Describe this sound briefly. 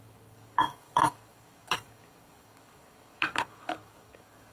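A few sharp clinks and knocks of kitchen vessels being handled on a stone counter.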